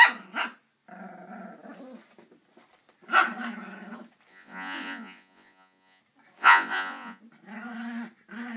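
13-week-old Border Terrier puppy yapping and growling in play, in bouts: two quick yaps then a growl, a yap about three and a half seconds in followed by growling, and another yap about six and a half seconds in followed by longer growling.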